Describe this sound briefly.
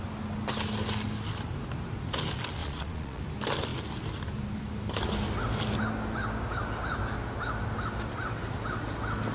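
Outdoor ambience over a steady low hum.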